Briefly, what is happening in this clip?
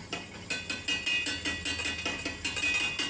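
Wire whisk clinking rapidly against a small stainless steel saucepan as beaten egg whites are stirred into egg yolks, lemon juice and cornstarch for avgolemono sauce.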